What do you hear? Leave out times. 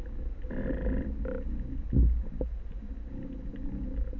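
Muffled underwater sound through a camera housing: a steady low rumble of moving water.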